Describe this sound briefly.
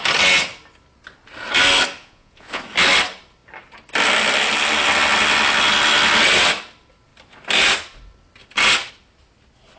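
Cordless impact wrench running up and tightening bolts under a car.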